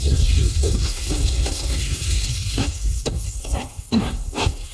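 Steady sizzling hiss of split lentils frying in oil in a large pan, with a few short knocks in the second half.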